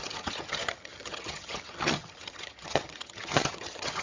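Plastic poly mailer bag crinkling and tearing as it is ripped open by hand, an irregular crackle with a few louder rips in the second half.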